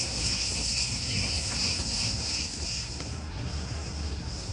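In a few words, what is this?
cicada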